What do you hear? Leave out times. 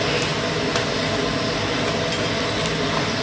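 A steady mechanical rumble with a constant multi-tone drone, unchanging throughout.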